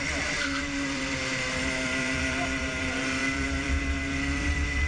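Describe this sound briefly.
Rotax Junior Max 125cc two-stroke kart engine heard on board, running hard.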